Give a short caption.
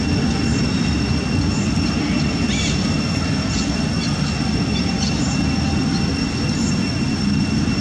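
Steady low outdoor rumble, like wind on the microphone or distant traffic, with two thin steady high whines above it and a few faint clicks.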